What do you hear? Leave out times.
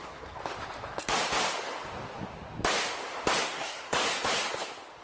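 Handgun shots fired in a practical shooting stage: a string of about ten loud, sharp reports at uneven spacing, each trailing into a short echo.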